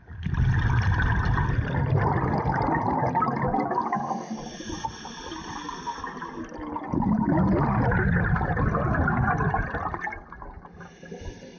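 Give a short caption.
Scuba diver breathing through a regulator underwater: a short hissing inhale.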